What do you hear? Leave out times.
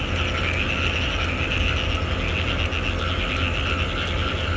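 A chorus of frogs calling steadily, a dense rapid trilling, over a low steady rumble.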